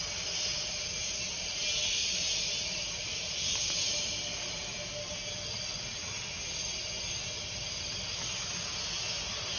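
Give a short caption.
Steady, high-pitched insect drone of a tropical forest, swelling a few times, over a low rumble.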